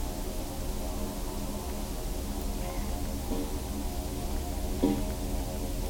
winter, in- and outside of the borehole
Istra, Croatia, 28 December 2012